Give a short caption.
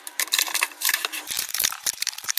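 Sped-up clatter of plastic makeup products, acrylic organisers and palettes being picked up, dropped and shuffled in Alex drawers: a dense, rapid stream of small clicks and knocks.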